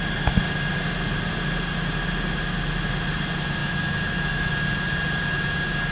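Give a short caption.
Eurocopter EC120 Colibri's Turbomeca Arrius turboshaft engine and main rotor running steadily with the helicopter on the ground, heard from inside the cabin: a high, even turbine whine over a low rotor drone.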